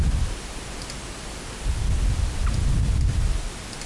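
A few faint computer mouse clicks over a low rumble.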